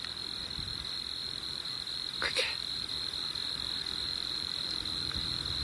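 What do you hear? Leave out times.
Crickets trilling steadily, one continuous high-pitched trill, on a warm November night.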